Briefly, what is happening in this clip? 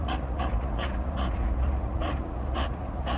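Hedgehogs eating at a food bowl.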